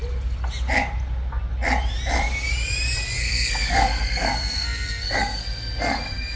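DJI Avata FPV drone's motors and ducted propellers whining, a steady high tone that bends up and down in pitch as the drone manoeuvres. About eight short animal calls at irregular intervals sound over it.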